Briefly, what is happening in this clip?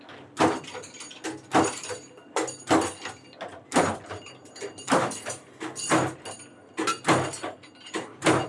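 Flywheel-driven mechanical power press working steel rod.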